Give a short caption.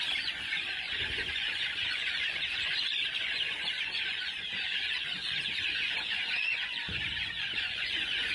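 A large flock of young gamefowl chickens clucking and calling all at once, in a dense, unbroken chorus.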